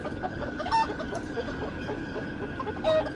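Chicken-like clucking: a run of short clucks with two louder squawks, about half a second in and again near the end, over car cabin road noise.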